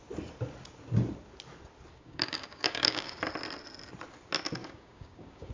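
Poker chips clicking and clattering against each other on a table as bets are tossed in, in two clusters of clicks, after a dull thump about a second in.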